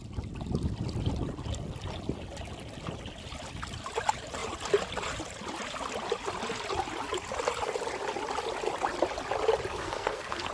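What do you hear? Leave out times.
Lake water trickling and splashing along the hull of a moving sailboat.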